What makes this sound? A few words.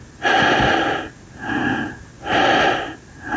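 breathing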